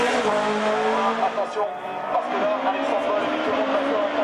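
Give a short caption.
Dallara F393 Formula 3 single-seater racing uphill, its engine revving hard. The pitch climbs through each gear and drops between the climbs, over and over through the run.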